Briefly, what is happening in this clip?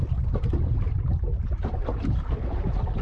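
Loud wind buffeting the microphone on a small outrigger boat at sea, a steady low rumble with the wash of choppy water around the hull.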